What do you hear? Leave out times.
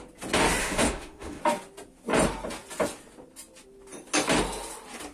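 Irregular sharp metallic knocks and clanks, about ten in all, each with a short ring, as steel parts are struck or handled while the old part of a homemade drill press is taken off.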